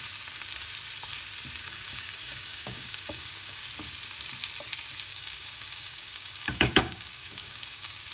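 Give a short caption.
Chicken pieces, mushrooms and chopped onion sizzling in a hot frying pan, with a steady hiss and small scrapes and clicks as a wooden spatula stirs them.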